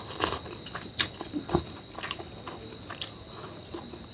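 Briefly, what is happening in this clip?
Close-up eating sounds.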